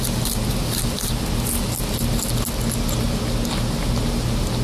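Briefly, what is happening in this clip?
English Lop rabbit chewing lettuce.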